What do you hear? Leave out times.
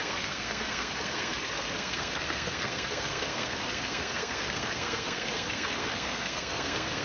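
Water jets from several carved stone dragon-head spouts pouring steadily into a pond, a continuous even splashing.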